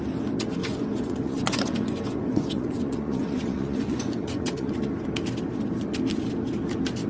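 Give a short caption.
A deck of plastic-sleeved trading cards being shuffled by hand.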